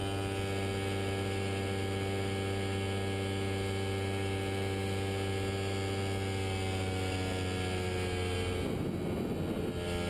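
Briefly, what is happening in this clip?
Ultralight aircraft engine and propeller running at a steady cruise, with wind rush over an onboard camera.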